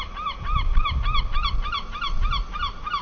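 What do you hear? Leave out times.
Gull calling: a few drawn-out cries.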